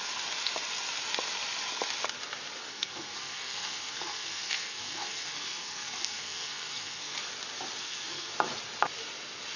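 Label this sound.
frying onions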